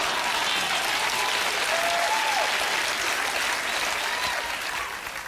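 Studio audience applauding, with a few voices rising above the clapping. The applause fades away near the end.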